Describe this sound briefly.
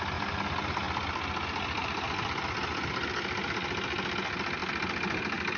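Sonalika DI-750 III tractor's diesel engine running steadily at low revs as the tractor and trailer move off.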